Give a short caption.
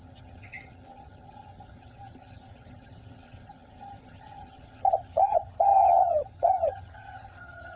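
Spotted dove (tekukur) cooing.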